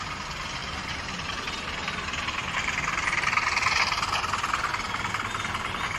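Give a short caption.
A model train running on the layout.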